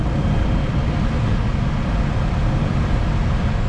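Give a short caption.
Steady road noise of a car driving along a snow-covered street, heard from inside the car: tyres on packed snow and slush over a low engine rumble.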